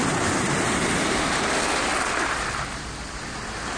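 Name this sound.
waves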